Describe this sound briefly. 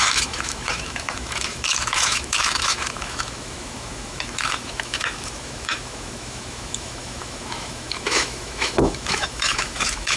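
Yogurt and granola being eaten: a wooden spoon clicks and scrapes against a glass bowl, with crunchy chewing of the granola.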